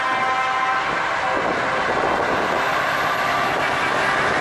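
Scania T-series truck diesel engines running steadily as the trucks drive slowly past. A faint steady whine drops out about one and a half seconds in.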